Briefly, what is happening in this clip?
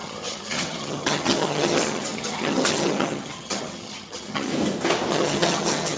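Washing machine being shoved into a small hatchback's cargo area: its metal frame scraping and knocking repeatedly against the car as it slides in.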